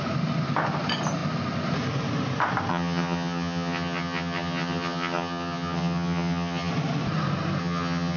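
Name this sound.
dishes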